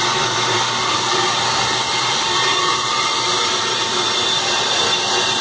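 Circulation pump of a manual beer keg washer running steadily, pumping sanitizer through the keg.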